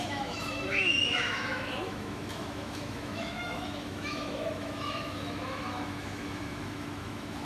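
High-pitched voices chattering and calling out, with a high call that rises and then falls about a second in as the loudest moment. A steady low hum runs underneath.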